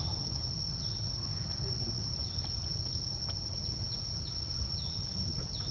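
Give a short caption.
Insects droning: one steady, unbroken high-pitched tone.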